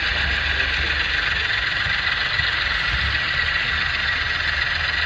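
HO-scale Union Pacific model diesel locomotives running past along the layout track: a steady running noise with a low hum underneath.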